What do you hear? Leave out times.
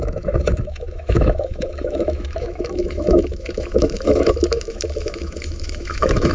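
Water splashing and gurgling around a camera as it moves between the surface and underwater, with a muffled underwater rumble, bubbles and irregular low thumps.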